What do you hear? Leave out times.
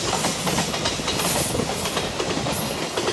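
Electric-hauled container freight train rolling past close by, its flat wagons loaded with JRF containers and their wheels clattering over the rail joints.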